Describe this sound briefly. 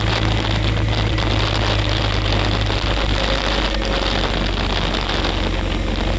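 Wind and road noise rushing over a small camera microphone on a vehicle travelling at highway speed, with a steady low engine hum underneath.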